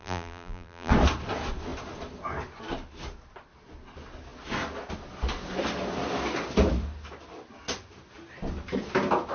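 Fiberglass bathtub being tipped up and manoeuvred out of its alcove: hollow knocks and thumps as it hits the walls and floor, with a stretch of scraping and rubbing. The sharpest knocks come about half a second in and around six and a half seconds in.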